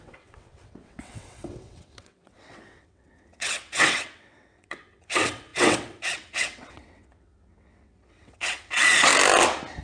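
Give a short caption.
Cordless drill-driver driving wood screws through a timber cleat into pressure-treated boards. It runs in short bursts.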